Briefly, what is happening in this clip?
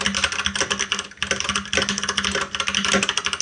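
Fast touch-typing on an Ajazz K870T mechanical keyboard with clicky blue switches: a dense, continuous clatter of key clicks at about 97 words per minute, broken by a few brief pauses.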